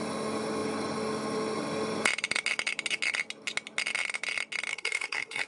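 A steady hum, then, from about two seconds in, a home-built resistor-capacitor EDM machine burning: fast, irregular crackling of spark discharges between a copper electrode and a stainless steel workpiece under distilled water, over a steady high whine.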